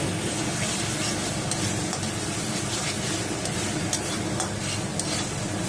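Onion-garlic masala paste sizzling in oil in a kadai as a steel spatula stirs and scrapes through it, with scattered clicks of the spatula against the pan. The masala is being fried until it turns red.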